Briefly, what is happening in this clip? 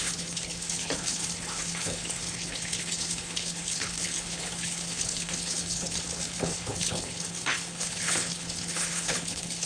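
Chicken pieces frying in hot oil in a steel pan, sizzling with a constant hiss and frequent crackles and pops while they are lifted out with a slotted spoon. A steady low hum runs underneath.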